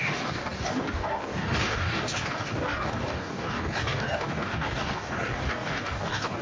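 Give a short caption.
Indian Railways passenger coach running at high speed, heard from its window: a steady rush of wind and wheel-on-rail noise, with scattered clicks of the wheels over rail joints.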